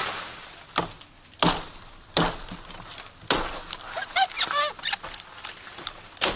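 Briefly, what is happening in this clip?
Machete blows chopping into spiny green plant stalks, about a dozen sharp strikes at irregular intervals, with rustling of leaves and stems between them.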